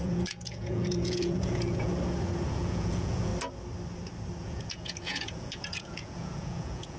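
Hand tools and small steel parts clinking and tapping, light metallic jingles, while working on the valvetrain of a Ford 4.6L V8 cylinder head. A steady hum runs underneath and stops with a sharp click a little under three and a half seconds in.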